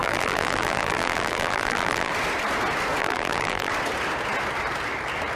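Audience applauding: dense, steady clapping from a large crowd that begins to die away near the end.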